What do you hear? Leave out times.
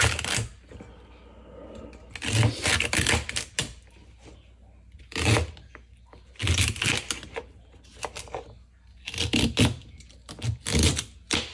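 Knife chopping crisp celery stalks on a cutting board: crunchy cuts and knocks on the board, coming in irregular runs with short pauses between.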